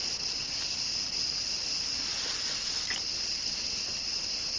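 A steady chorus of crickets, an unbroken high-pitched trill.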